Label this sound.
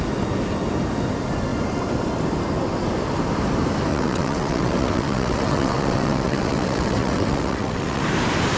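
surf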